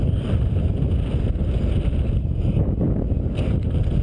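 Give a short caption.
Steady wind buffeting on a GoPro's microphone, mixed with the rumble and rattle of a downhill mountain bike riding fast over a dirt trail. Sharp clicks and knocks are scattered throughout.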